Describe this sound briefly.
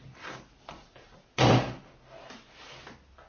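Hands slapping and thumping a block of clay on a tabletop.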